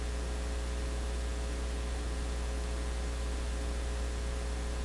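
Steady low electrical hum with a faint constant tone above it, unchanging throughout; no sound from the syringe mixing stands out.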